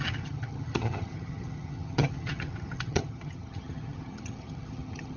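Light clicks and taps of a serving spoon and kitchen tongs against a plastic container and plates as food is dished up, with one sharper knock about two seconds in.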